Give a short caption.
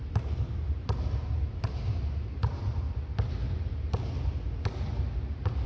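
A basketball being dribbled on a hardwood court in a large, empty arena.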